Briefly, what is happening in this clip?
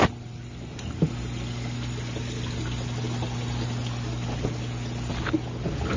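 Consul 16 kg top-load washing machine agitating a load of jeans in water: a steady motor hum under water churning and splashing.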